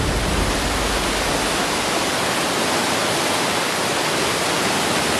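Fast-flowing underground river rushing steadily over rocks.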